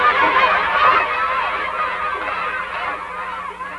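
Many schoolchildren's voices at once, a crowd of high young voices growing quieter toward the end.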